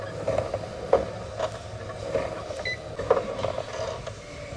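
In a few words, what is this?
elliptical trainer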